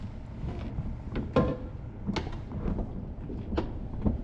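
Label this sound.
kayak pedal drive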